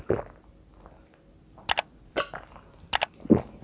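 Drinking from a glass: a soft gulp early, then a few short sharp clicks in pairs and a duller knock shortly before the end.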